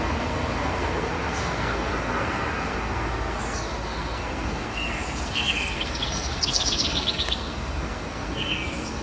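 Wild birds chirping several times over a steady outdoor background hiss with a low rumble, including a quick trill about six and a half seconds in.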